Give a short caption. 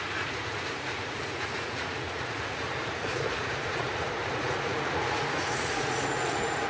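Electric-hauled freight train of covered hopper wagons rolling past, wheels clattering steadily over the rail joints.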